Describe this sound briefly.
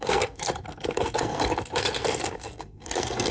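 Rummaging by hand through a drawer of old model train parts: plastic locomotive chassis, motors and metal wheelsets clattering and rattling against each other in irregular spells.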